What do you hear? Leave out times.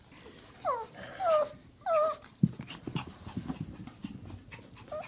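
A papillon puppy and pugs at play.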